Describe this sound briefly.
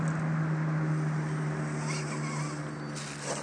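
Electric drive motor and gears of an Axial XR10 RC rock crawler whining steadily.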